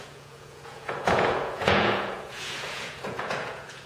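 Half-inch MDF miter sled set down and shifted on the table saw top: two loud thuds about a second and a half and one and a half seconds in, then a lighter knock as the bar clamps are handled.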